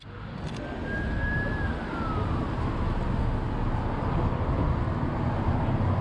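Road traffic noise: a steady rumble of passing vehicles. A thin tone holds and then falls in pitch about a second in.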